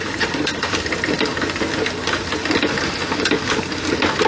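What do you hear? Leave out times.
Hand-cranked plastic mixer of a 1993 Mattel McDonald's Happy Meal Hamburger Snack Maker being turned.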